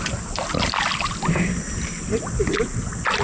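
Scattered light knocks and clicks in a flat-bottom boat, with a louder low thump near the end.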